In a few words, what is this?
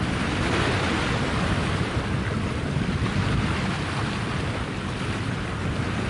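sea waves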